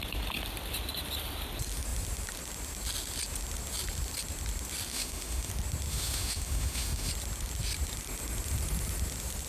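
A carving knife shaving wood, in short, irregular scraping strokes as a small wooden fox figure is whittled, with a few sharper clicks near the start.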